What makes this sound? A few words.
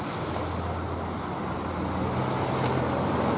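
wind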